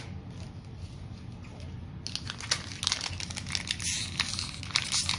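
Foil wrapper of a Pokémon TCG booster pack crinkling as it is torn open by hand, starting about one and a half seconds in after some quiet handling.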